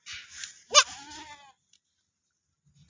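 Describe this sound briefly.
Goats bleating: four calls.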